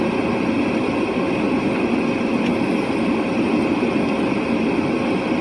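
Steady, even hum and hiss inside a stationary car's cabin, from the idling engine and the ventilation fan running.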